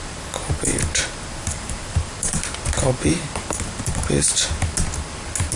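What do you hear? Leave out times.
Computer keyboard keys clicking in short, irregular clusters of keystrokes as lines of code are typed and pasted.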